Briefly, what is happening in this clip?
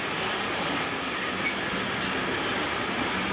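Freight train of tank wagons rolling past, its wheels running steadily on the rails.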